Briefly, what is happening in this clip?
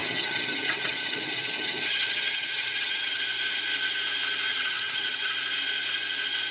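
Band saw running and cutting through a workpiece held to the blade by hand, a steady, loud sawing noise over the motor's low hum.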